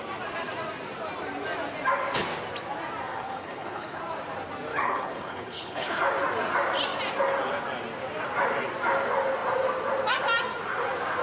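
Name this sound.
dog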